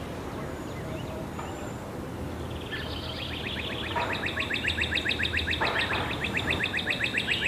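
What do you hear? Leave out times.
Backyard songbirds singing and calling: a rapid buzzy trill comes several times.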